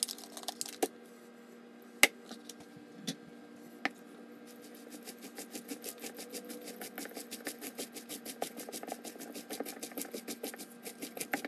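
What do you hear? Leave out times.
Bare hands squeezing and kneading salted shredded cabbage in a plastic bowl: a fast, continuous wet crunching and crackling as the cabbage is massaged to draw out its brine.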